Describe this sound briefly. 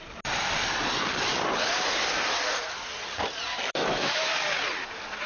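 Large electric RC cars driving on a dirt track: the high motor whine rises and falls in pitch as they accelerate and slow, over tyre and dirt noise, with a few sharp knocks.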